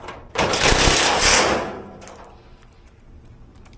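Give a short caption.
Cordless drill-driver running in short bursts, driving screws into a dryer's sheet-metal front panel.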